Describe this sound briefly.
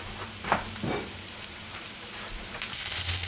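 An egg frying in oil in a nonstick pan: a low, quiet stretch with a couple of faint knocks.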